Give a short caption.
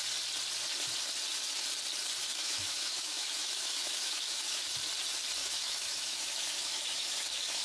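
Seasoned, breaded fish fillets shallow-frying in hot oil in a skillet: a steady, even sizzle.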